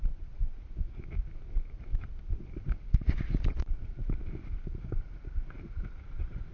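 Mountain bike rolling over a rough concrete road: a steady low rumble with frequent rattles and knocks from the bike, and a short burst of sharper clicks about three seconds in.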